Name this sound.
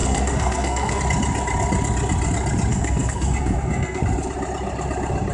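bulldozer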